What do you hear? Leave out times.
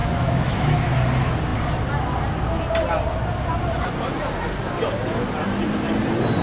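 Busy city-street ambience.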